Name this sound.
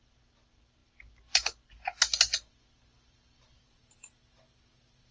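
computer keyboard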